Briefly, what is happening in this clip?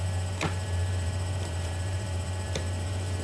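Low steady electrical hum with a few faint clicks.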